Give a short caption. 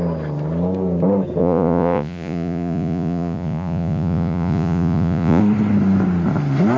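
BMW E36 saloon's engine revving hard, its pitch climbing and dropping back over and over as the car is driven hard around a tight course, with a hiss of tyres scrubbing at times. The sound breaks off abruptly a few times.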